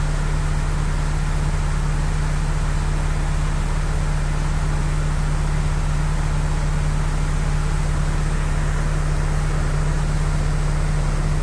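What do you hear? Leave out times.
NefAZ-5299-40-52 city bus heard from inside the cabin.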